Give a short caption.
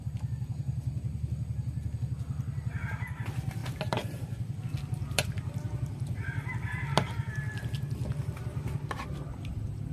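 A metal spoon clinking and tapping against the dishes while eating, a handful of sharp clinks.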